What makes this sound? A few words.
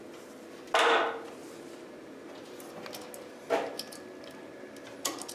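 knock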